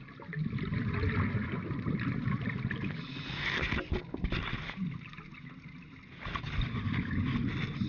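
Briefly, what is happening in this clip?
Scuba regulator exhaling underwater.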